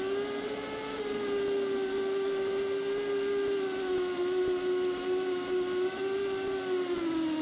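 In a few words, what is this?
pipe beveling machine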